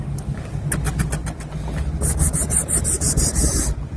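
Quick scratchy rubbing close to the microphone, scattered at first and then a fast run of strokes for most of the second half, over the steady low hum of a car's cabin.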